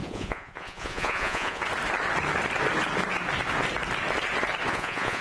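Audience applauding: a dense, steady patter of many hands clapping that swells in about a second in.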